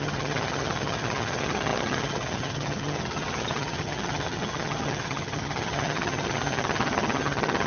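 Helicopter rotor and turbine running in flight, heard from inside the cabin, with a pulsing rotor beat that grows more regular and a little louder near the end.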